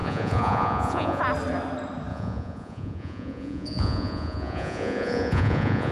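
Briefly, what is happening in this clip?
Volleyball rally in a large gym: the ball is struck several times.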